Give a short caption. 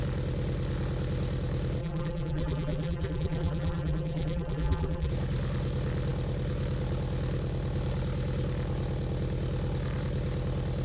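Jacobs R-755-B2 seven-cylinder radial engine of a Cessna 195B, with its propeller turning, idling steadily at an even speed.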